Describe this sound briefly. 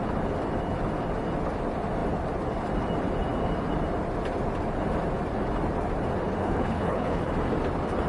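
Steady road noise inside the cab of a Tiffin Allegro Bus diesel-pusher motorhome cruising at highway speed.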